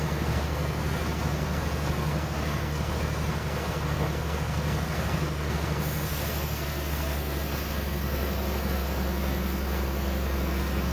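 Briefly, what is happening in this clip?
Large sawmill band saw running steadily, its drive giving a loud, even, low hum.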